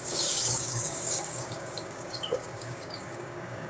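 Potato pieces going into hot mustard oil in a kadai: a sudden loud burst of sizzling hiss that dies down after about a second and a half.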